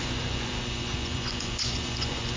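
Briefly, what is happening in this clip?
A few small clicks of a Ford alternator brush holder and voltage regulator being handled and seated together by hand.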